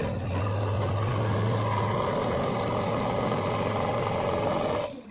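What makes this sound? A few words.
backhoe loader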